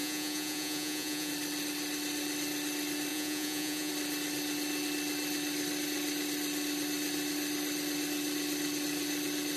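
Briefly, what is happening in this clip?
Electric drill motor running steadily as it spins a 24-gauge core wire, winding a thin nichrome wrap wire onto it to form a Clapton coil.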